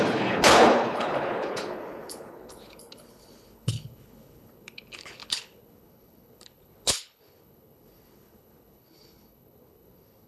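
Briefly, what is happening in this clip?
SCCY CPX-2 9mm pistol firing a long string of shots in quick, uneven succession, each crack trailing off in a ringing echo under the range's shed roof.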